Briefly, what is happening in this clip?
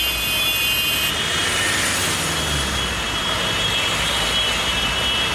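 Diesel farm tractors and street traffic running, a steady engine drone.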